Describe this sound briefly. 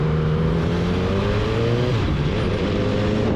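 Motorcycle engine accelerating through the gears.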